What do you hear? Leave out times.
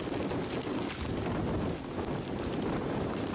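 Strong wind rushing and buffeting the microphone, with rain spattering: the easterly inflow winds near a tornado that is touching down.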